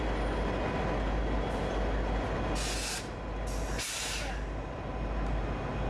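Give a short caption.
Norfolk Southern SD40E diesel locomotive running and rolling past with a steady, heavy rumble.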